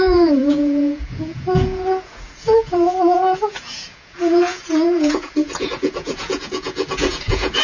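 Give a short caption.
A young girl humming a wordless tune in short phrases, with brief pauses between them.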